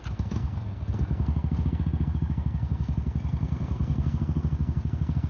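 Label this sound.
motorcycle engine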